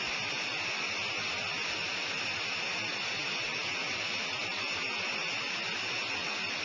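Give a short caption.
Sonerai I light airplane in flight.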